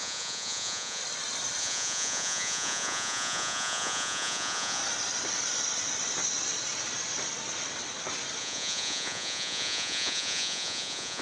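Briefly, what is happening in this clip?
Saddle tank steam locomotive hauling a short freight train slowly past.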